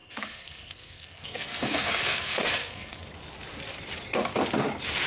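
Clear plastic bag rustling and crinkling as it is pulled off an electric pressure washer, with a few sharp knocks about four seconds in as the machine is set down on the concrete.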